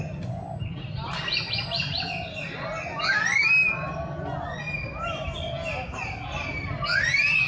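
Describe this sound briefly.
High-pitched animal calls: a run of short chirps and squeals.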